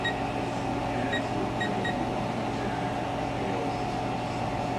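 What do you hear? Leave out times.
Haas VF-4 vertical machining center powered up, running with a steady hum and whine, with short beeps from its control keypad as keys are pressed.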